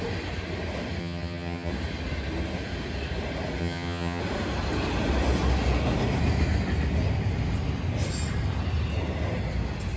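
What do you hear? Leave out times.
Freight cars rolling past: a steady rumble and rattle of steel wheels on the rails, with a faint steady wheel squeal and occasional sharp clanks.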